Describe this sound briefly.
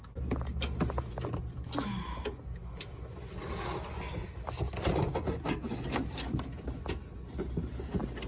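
Plastic washer fluid reservoir and its pump being pushed and worked into place in a truck's engine bay.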